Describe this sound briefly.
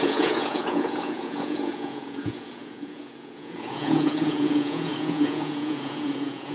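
Blendtec blender motor running, blending frozen berries and ice into a thick shake.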